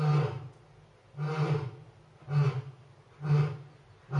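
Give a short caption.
Male lion roaring in a bout: a couple of long, full roars.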